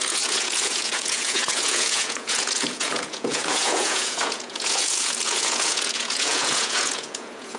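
Clear plastic bag crinkling and rustling as a boxed device is pulled out of it and unwrapped, dying down about six and a half seconds in.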